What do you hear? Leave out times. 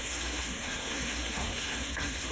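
Scrambled eggs with peppers sizzling in olive oil in a small frying pan.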